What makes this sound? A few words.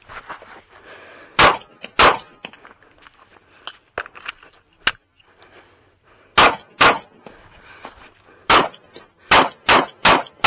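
pistol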